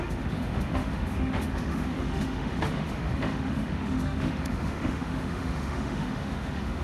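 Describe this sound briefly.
Corail passenger coaches rolling past at departure: a steady, loud rumble of wheels on the track, with a scatter of light clicks throughout.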